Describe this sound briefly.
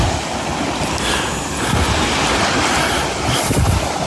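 Shallow seawater lapping and rippling gently at the shoreline.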